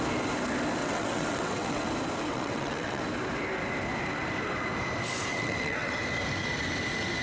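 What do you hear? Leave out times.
Electric passenger trains moving through an underground station. The first train's electric motors whine in several steady tones, some of them dropping in pitch.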